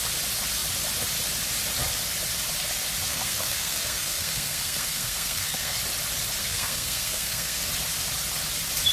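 Chicken deep-frying in hot oil in an enameled cast-iron Dutch oven: a steady sizzling crackle of bubbling oil, with a short clink about eight and a half seconds in.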